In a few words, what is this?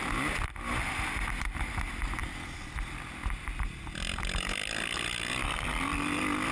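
dirt bike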